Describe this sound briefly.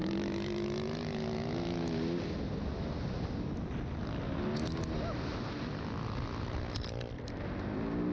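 Dirt bike engine revving up and dropping back again and again as the rider works the throttle through the gears, heard from on the bike, over steady wind and riding noise.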